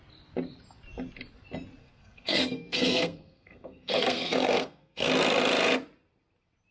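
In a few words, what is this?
impact wrench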